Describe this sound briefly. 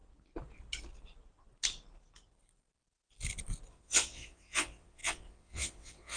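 Close-up chewing and crunching of food.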